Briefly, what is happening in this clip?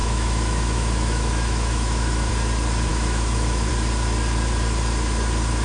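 Steady hum and hiss of running machinery, with a faint high whine held throughout.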